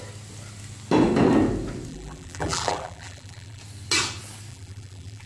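Steel ladle and wok spatula knocking and scraping against a wok while tossing fried rice vermicelli, several sharp strikes: the loudest about a second in, then a pair near three seconds and one more about four seconds in.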